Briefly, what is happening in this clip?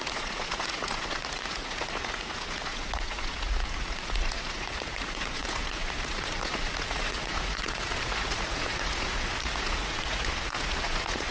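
Steady rain falling.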